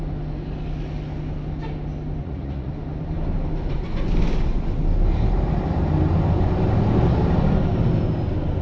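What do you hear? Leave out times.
Jelcz 120M city bus's WSK Mielec SWT 11/300/1 diesel engine, heard inside the passenger cabin.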